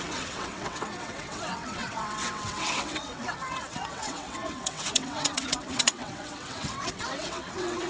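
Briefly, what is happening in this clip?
Overlapping voices of several people in the background, some high and gliding like children calling, without clear words.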